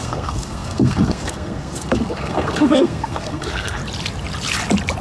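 Oars working a rowboat through the water: a few irregular knocks and a short creak from the oars in their oarlocks, over a low wash of water.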